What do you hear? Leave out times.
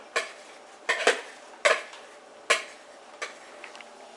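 A kitchen utensil clinking and knocking against a mixing bowl and frying pan as pancake batter is scraped out into the pan.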